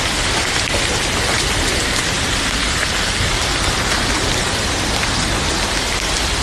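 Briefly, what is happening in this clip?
Steady rain falling.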